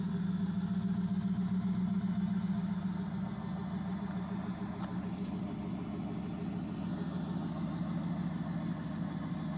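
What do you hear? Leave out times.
1988 Pontiac Trans Am GTA's mostly stock 305 (5.0 L) TPI V8 idling steadily, heard at the tailpipe.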